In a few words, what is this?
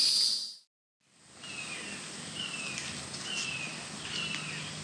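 insects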